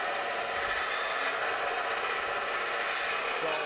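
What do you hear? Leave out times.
Ingersoll Rand 12-volt cordless mini belt sander (finger sander) running at full speed, its belt grinding into a spot weld on a sheet-metal car panel to weaken it. It holds a steady grinding whine under heavy pressure without slowing down.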